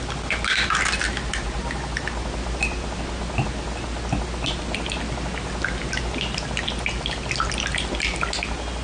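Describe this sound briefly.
Raw eggs being tapped and cracked open over a glass mixing bowl, in several quick groups of sharp knocks.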